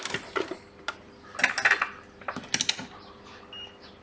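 Three quick runs of small mechanical clicks from a multimeter's rotary selector being turned to diode mode, followed near the end by a short, faint high beep.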